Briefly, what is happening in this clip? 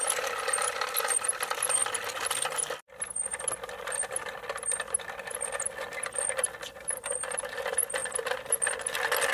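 Toy auto-rickshaw running along asphalt.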